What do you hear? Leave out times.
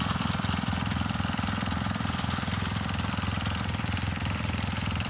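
Rapid Rex walk-behind motor mower running steadily under load as its front cutter bar mows tall grass.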